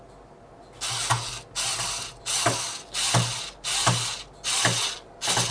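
Seven quick, evenly spaced ratcheting rasps, starting about half a second in, each about half a second long and dropping in pitch as it goes.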